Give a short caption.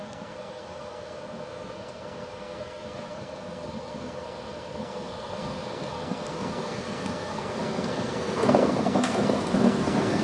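Two BB 75000-class diesel-electric locomotives heading a stone train approach with their engines running.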